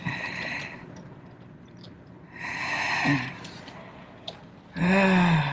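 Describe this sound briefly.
A woman's breathy vocal sounds.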